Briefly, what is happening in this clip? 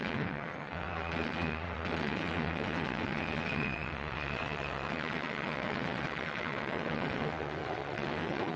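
Dense, continuous machine-gun and rifle fire.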